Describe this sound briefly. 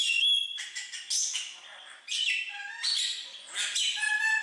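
Caged pet birds, a common myna and a cockatiel, calling almost nonstop.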